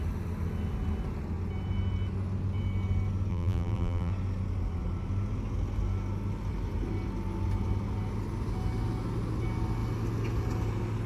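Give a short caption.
Heavy diesel dump truck engines running and moving, with a reversing alarm beeping in regular pulses for much of the time. A short sharp hiss of air brakes comes late on.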